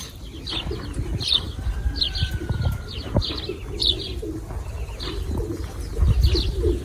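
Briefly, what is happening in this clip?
Pigeons cooing softly and repeatedly, with small birds chirping in quick, high notes all the while.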